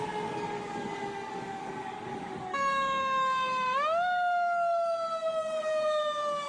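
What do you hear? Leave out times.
Fire truck sirens winding down.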